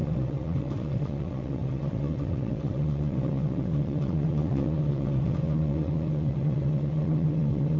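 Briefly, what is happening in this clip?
JR Hokkaido 721 series 0-subseries electric multiple unit running, its thyristor phase-controlled traction equipment giving a steady hum over wheel-on-rail noise.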